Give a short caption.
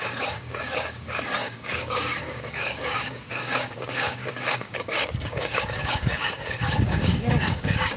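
Metal spoon stirring and scraping around an aluminium pot of thick, bubbling brown sauce.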